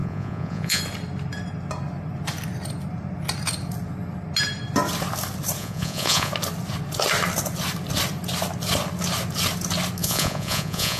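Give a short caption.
Metal spoon clinking and scraping against an aluminium mixing bowl while shredded green mango salad is tossed.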